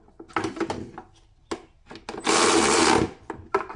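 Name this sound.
power driver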